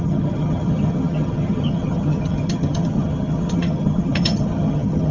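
Steady low background hum, with a few faint metallic clicks in the second half as blacksmith tongs and a square steel block are handled against a steel stand top.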